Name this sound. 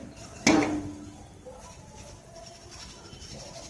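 ladle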